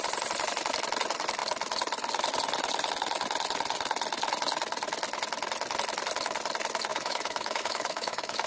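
Cinni sewing machine stitching a seam through woven plastic sacking, running steadily with a fast, even clatter of the needle.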